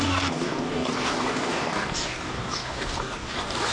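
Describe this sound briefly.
Water sloshing and splashing around a kayak, with wind on the microphone and scattered small knocks of gear.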